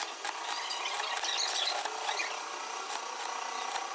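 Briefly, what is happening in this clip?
Stick-welding arc crackling and sizzling in uneven spurts as weld metal is built up on the worn end of a starter motor armature shaft.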